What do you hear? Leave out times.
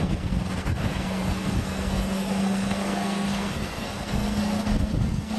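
Airbus A330-900's Rolls-Royce Trent 7000 turbofans spooling up for takeoff.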